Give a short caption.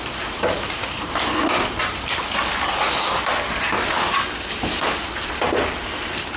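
Slotted spoon scooping thick cream sauce in a skillet and ladling it over chicken thighs: soft scrapes, wet slops and light knocks against the pan.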